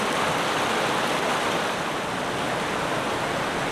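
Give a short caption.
Mountain creek rushing over boulders.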